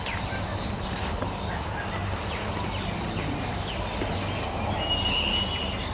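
Outdoor ambience: many short high chirps over a low, steady rumble, with one brief high whistled note about four and a half seconds in.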